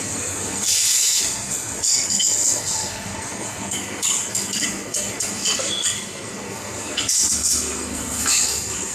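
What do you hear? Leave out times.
Steady machinery noise in a commutator moulding shop, with long bursts of compressed-air hiss at the press.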